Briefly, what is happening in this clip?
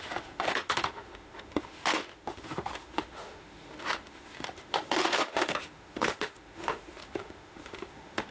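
Plastic video cases being handled: irregular sharp clicks and clacks, a dozen or more loud ones, as the cases are picked up, knocked together and put down.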